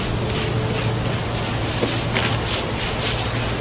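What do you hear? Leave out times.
Paintbrush scrubbing acrylic paint onto a hypertufa birdhouse roof.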